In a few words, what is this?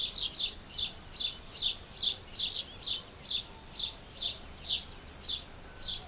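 bird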